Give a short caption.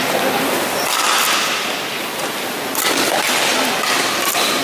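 Badminton rally.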